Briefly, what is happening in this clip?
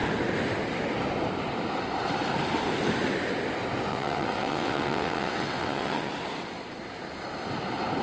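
Small Black Sea waves breaking and washing onto the shore.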